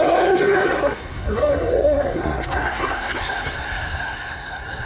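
High-pitched whine of an RC F1 tunnel powerboat's 3674 1650 kV brushless motor running at speed on 6S. It is loudest as the boat sweeps past close by, the pitch shifting with the throttle, then holds steady and fades as the boat runs away. A short sharp click comes about halfway through.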